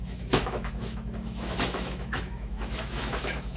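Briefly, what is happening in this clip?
A suitcase being handled: rustling of its lining and straps with several sharp clicks and knocks.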